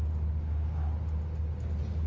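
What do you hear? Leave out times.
Scania N230UD double-decker bus engine, a 9-litre five-cylinder diesel, heard from inside the passenger saloon as it pulls steadily at road speed.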